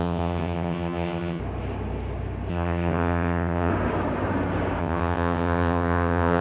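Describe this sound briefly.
Lockheed C-130 Hercules four-engine turboprop transport flying over, a steady drone of engines and propellers with a slowly shifting, phasing quality as it passes.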